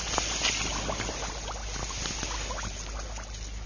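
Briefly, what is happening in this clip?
Footsteps through dry grass and reeds: rustling that swells and fades, with many small snaps and crackles of stems and twigs, over a steady high hiss.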